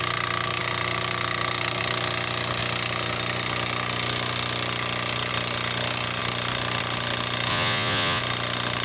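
Small electric power hammer driving a steel T-post into hard, rocky ground, hammering rapidly and steadily without a pause.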